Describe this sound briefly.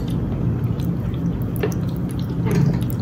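A metal fork twirling creamy spaghetti on a ceramic plate: soft wet squishes of the pasta and a few light clicks of the fork against the plate.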